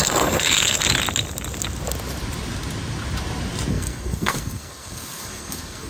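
Brushwood fire crackling, with a loud rushing crackle for about a second near the start. About four seconds in, the metal frame of a chain-link cot set over the embers clanks once.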